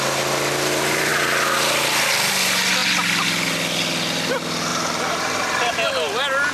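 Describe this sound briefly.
Small motorboat's engine running hard at speed, its pitch slowly rising and falling as the boat passes and turns.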